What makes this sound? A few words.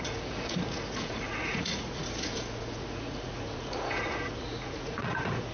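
tongs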